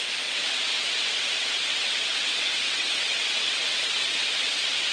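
Steady rushing of water from a river waterfall, an even roar that does not change.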